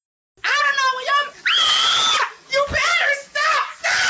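A young person yelling and screaming in alarm as a fire flares up in the room, starting about half a second in, with one long high scream in the middle.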